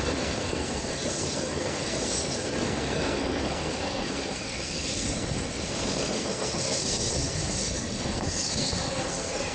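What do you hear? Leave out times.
Freight cars rolling past at close range: a continuous rumble of steel wheels on rail, with short clacks and repeated high-pitched wheel squeals coming and going throughout. The squeal is typical of wheel flanges grinding against the rail on a curve.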